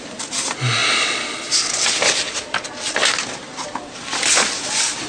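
Paper pages rustling as a notebook is leafed through, in a few short bursts, with a soft breath about half a second in.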